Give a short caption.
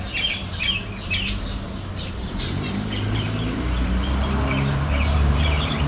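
A mixed flock of small aviary birds chirping, with many short, high chirps overlapping throughout.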